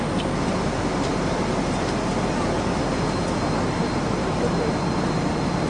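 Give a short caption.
Jet airliner cabin noise in flight: the engines and airflow make a steady, even rush with a faint thin high tone above it.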